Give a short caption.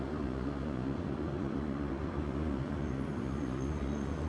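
Steady low background rumble with no distinct events, the kind of outdoor noise of distant traffic and wind.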